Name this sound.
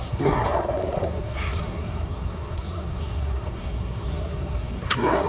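dog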